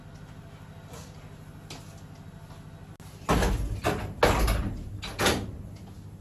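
Heavy metal door of a shielded lab chamber being shut and latched with its lever handle: a run of loud clunks and bangs about three and a half to five and a half seconds in, over a steady low hum.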